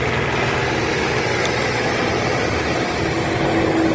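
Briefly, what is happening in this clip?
The diesel engine of a 2016 John Deere 3039R compact tractor running steadily at an even speed as the tractor drives slowly about on gravel.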